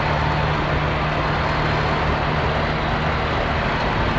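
Piper PA-28-140 Cherokee's four-cylinder Lycoming engine and propeller running at takeoff power, heard from inside the cabin on the takeoff roll: a loud, steady drone with a constant low hum.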